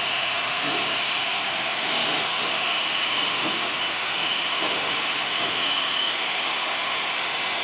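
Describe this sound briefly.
Electric hand mixer running steadily with its beaters in cake batter.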